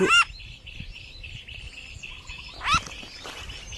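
A small bird giving harsh rising squawks, once right at the start and again about three seconds in, with faint rapid chirping between; the calls of a bird just caught on a glue stick and being held.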